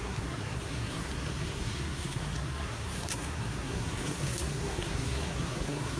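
Steady low rumble with a few faint, sharp clicks scattered through it.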